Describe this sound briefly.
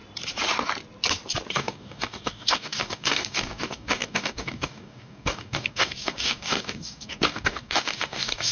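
Hand crunching and crumbling clumps of naphthalene powder, along with crinkling of plastic sheeting: irregular crackles and crunches.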